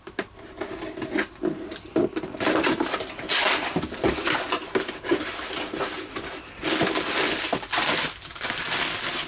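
Packaging being opened by hand: a knife slitting tape on a small cardboard box and the cardboard flaps being pulled and scraped open. From about seven seconds in comes a continuous crinkling of plastic bubble wrap as a wrapped radio transmitter is lifted out.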